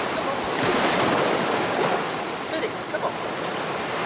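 Small waves washing onto a sandy beach as a steady rush of surf, with one louder surge of water about a second in.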